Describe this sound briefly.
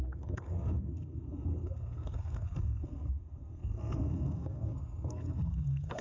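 Muffled low rumble and gurgling of water around a camera held underwater beside a net full of fish.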